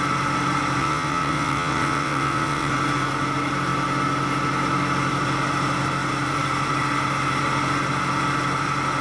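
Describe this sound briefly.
Fire engine's motor running at a steady speed, driving its water pump to feed the hoses.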